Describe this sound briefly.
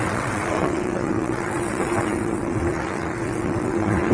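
Plastic injection moulding machine running.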